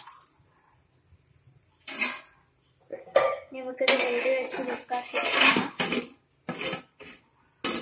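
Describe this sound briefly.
Water poured into a large aluminium pot of beef masala in several splashing pours, thinning it to a gravy.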